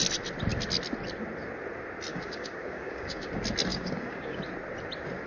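Goldfinches and a greenfinch pecking and scrabbling through a feeder tray heaped with sunflower seeds: irregular clusters of dry clicks and rustles from seeds and husks. A steady low background noise runs underneath.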